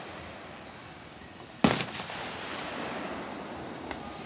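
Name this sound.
fireworks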